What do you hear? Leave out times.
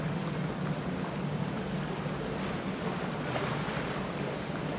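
Quintuple Mercury Racing 450R supercharged V8 outboards on a Midnight Express 43 Open running at low speed: a steady low engine drone over the wash of water. It fades gradually as the boat moves away.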